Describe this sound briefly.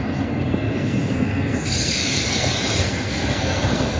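Double-stack intermodal well cars rolling past on a curve, a steady rumble of steel wheels on rail.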